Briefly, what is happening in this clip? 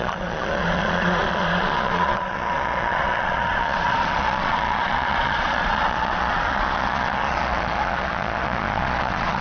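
Road traffic going by on the street, a steady noise with a thin whine held near one pitch.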